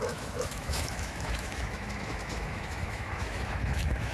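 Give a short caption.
A Bernese mountain dog and a flat-coated retriever scuffling and running on loose gravel and stones, their paws clattering in irregular clicks over a steady low rumble.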